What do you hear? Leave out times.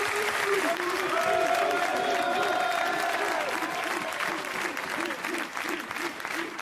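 Studio audience applauding.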